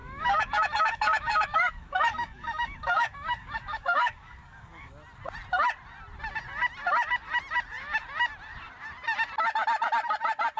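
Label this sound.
snow goose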